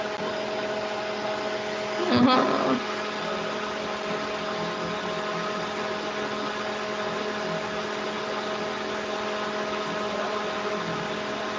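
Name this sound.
hum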